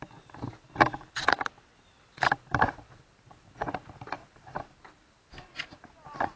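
Irregular clicks and knocks, a dozen or so spread unevenly, some with a brief ring, dying away near the end.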